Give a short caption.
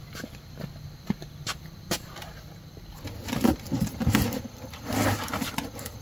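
Scattered knocks, scrapes and rustling as ears of corn and a woven basket are handled and set down.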